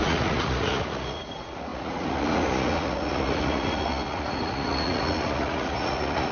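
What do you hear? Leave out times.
Passenger trains passing on the rails: a continuous rumble and clatter of wheels on track.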